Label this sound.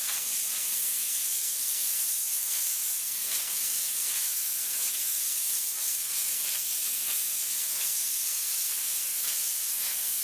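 air blow gun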